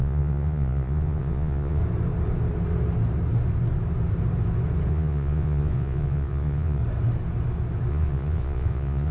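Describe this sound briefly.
Siemens S70 streetcar rolling along its track, heard from inside the car: a steady low rumble of wheels and running gear, with a faint low hum that comes and goes.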